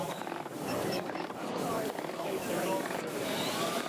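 Wagner SprayPack 18V cordless airless paint sprayer spraying paint onto a board: a steady hiss of paint atomising at the spray gun tip, with the backpack pump running really quiet. Crowd chatter runs behind it.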